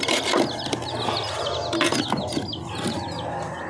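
Small birds chirping in a fast, steady series. Wooden planks knock sharply against bricks as they are laid down, about half a second in and again about two seconds in.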